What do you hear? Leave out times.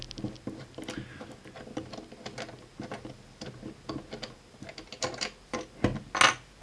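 Hands handling a Parrot Skycontroller.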